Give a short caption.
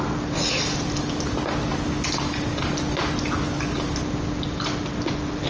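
Close-miked eating of spicy rice cakes and noodles: chewing with small wet mouth clicks.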